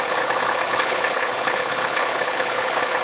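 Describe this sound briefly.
Ford 1.9-litre four-cylinder engine idling with a knock from the bottom end, diagnosed as a rod-bearing or piston knock on number one cylinder.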